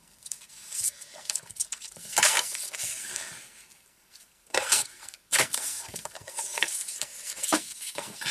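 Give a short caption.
Paper being cut on a sliding-blade paper trimmer.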